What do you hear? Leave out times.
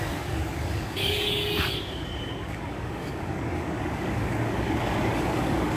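Street traffic.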